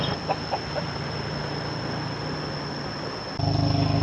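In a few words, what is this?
car engine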